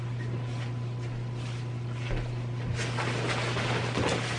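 A steady low hum, then from about three seconds in the swishing rustle of a padded nylon snowmobile jacket being handled, with a sharp snap or knock near the end.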